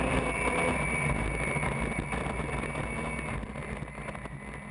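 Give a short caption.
Unlimited hydroplane's turbine engine running, heard from the cockpit as a steady whine over a heavy rush of wind and water.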